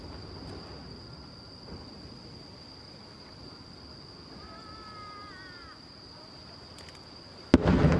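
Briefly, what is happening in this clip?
Aerial firework shells bursting.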